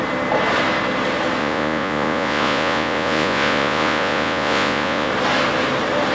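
A concrete pump's engine running steadily under repeated scraping of shovels and hand floats spreading wet concrete.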